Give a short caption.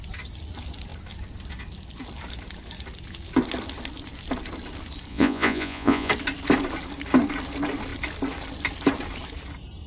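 Miniature hand pump worked by its lever, with repeated clicks and squeaks from the handle.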